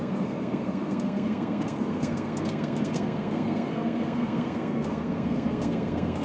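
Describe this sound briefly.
Scania OmniDekka double-decker bus heard from inside the passenger saloon while driving: a steady engine and road drone, with frequent light rattles and clicks of the interior fittings.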